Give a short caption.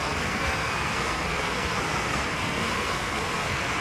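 Steady loud rush of air and noise inside an airliner cabin flying with a hole torn in the side of its fuselage.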